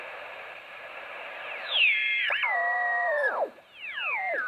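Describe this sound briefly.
TEN-TEC SP-325 shortwave receiver in upper sideband being tuned up through the 20-metre band.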